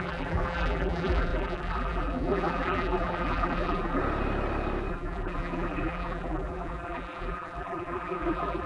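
Steady engine-like hum with a thin high whine that comes and goes over it.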